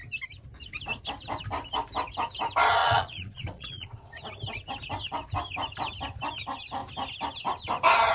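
A brooder full of young pullet chicks peeping: many short, falling chirps overlapping several times a second. Three louder, longer sounds stand out at the start, about two and a half seconds in, and near the end.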